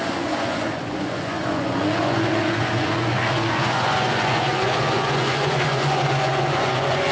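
Several winged 305 sprint cars' V8 engines running at speed around a dirt oval, heard as a layered, distant drone. It eases a little at first and swells again about two seconds in as the field comes round.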